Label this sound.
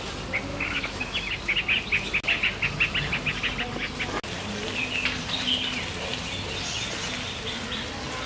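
bird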